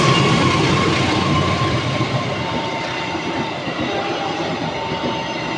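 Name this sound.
passenger train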